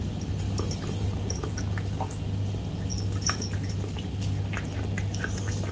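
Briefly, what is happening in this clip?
Domestic cat eating wet cat food from a plate.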